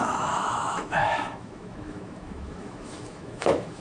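Chiropractic adjustment of a seated patient's right shoulder: two short rushes of noise, then one sharp crack near the end as the thrust is given, the audible pop of the joint.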